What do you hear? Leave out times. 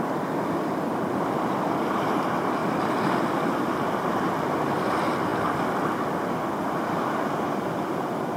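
Ocean surf breaking on a distant reef edge, heard as a steady rush without distinct separate wave crashes.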